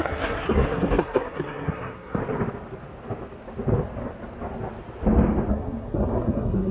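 Thunder rolling over steady rain: a peal breaks in suddenly, rumbles irregularly, and swells again a little past halfway before slowly dying away.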